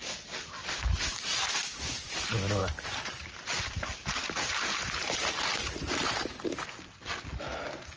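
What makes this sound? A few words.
footsteps in leaves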